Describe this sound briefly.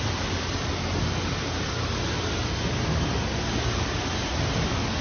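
Self-serve car wash high-pressure wand spraying water onto a car's body.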